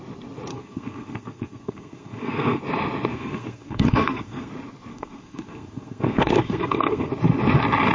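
Rustling and scraping handling noise, with two sharp, loud knocks about three and a half and about six and a half seconds in.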